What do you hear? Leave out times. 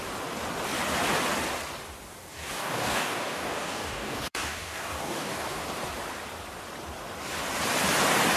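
Ocean surf.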